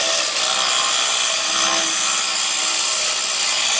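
Cordless drill running steadily to spin a wooden cylinder in a shop-built router lathe, with 150-grit sandpaper on a block held against the turning wood: a steady sanding hiss over the drill motor's high whine.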